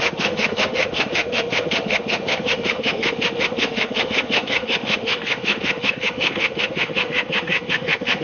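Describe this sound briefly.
Small petrol engine running steadily, belt-driving a flywheel chaff cutter (toka) that is chopping green fodder, with a fast, even beat of blade strokes throughout.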